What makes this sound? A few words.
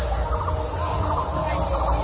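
bird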